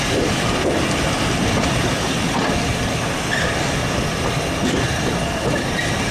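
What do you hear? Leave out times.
Diesel-hauled heritage passenger train running, heard from a coach window: a steady rumble of the coaches with irregular sharp wheel knocks over the rail joints, about seven in all.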